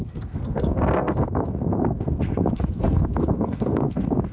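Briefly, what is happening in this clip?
Wind buffeting the microphone in loud, irregular gusts, mixed with scattered knocks and scuffs.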